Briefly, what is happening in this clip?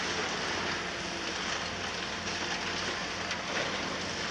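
Liebherr R960 demolition excavator working: its diesel engine runs steadily under a continuous crackle and clatter of crushed concrete and falling rubble, with a faint tone that comes and goes.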